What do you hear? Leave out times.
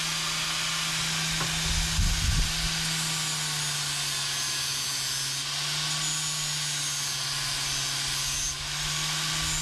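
Angle grinder with a sanding disc running continuously as it grinds down an engine pulley; the motor's pitch sags and recovers again and again as the disc is pressed into the work.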